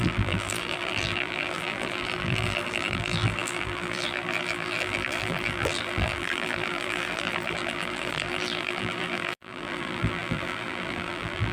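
Chicken pieces and potato chunks sizzling in a metal pot, with scattered crackles and occasional clicks and knocks of a wooden spatula stirring. A brief dropout comes near the end.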